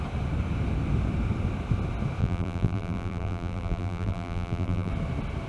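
Wind buffeting the helmet-camera microphone of a Hyosung GT650R ridden at speed, with the bike's V-twin engine running steadily underneath.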